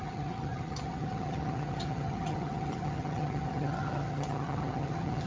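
Steady low machine hum with a constant high tone through it, and a few faint light clicks of a metal fork against a ceramic bowl and plate.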